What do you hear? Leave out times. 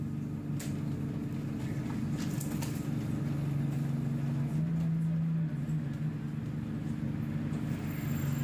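Bus engine and drivetrain heard from inside the moving passenger saloon.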